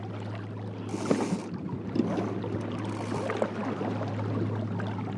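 Water lapping and splashing against the hull of a small plywood sailing dinghy under way, with two brief louder hissing splashes about one and three seconds in.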